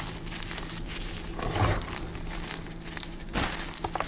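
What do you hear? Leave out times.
Hands crushing and crumbling a pressed block of gym chalk mixed with baby powder, cornstarch and baking soda: crisp crunching and crackling, with repeated dull thumps as chunks are squeezed and dropped into the loose powder.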